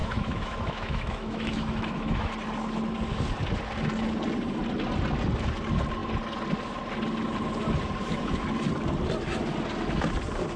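Outboard motor running with a steady hum, with wind noise on the microphone.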